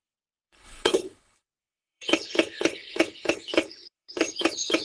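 Light clinks: a single clink about a second in as a miniature clay brick is set down, then two runs of quick, evenly spaced clinks at about four a second.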